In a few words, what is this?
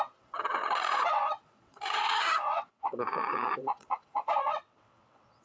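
chicken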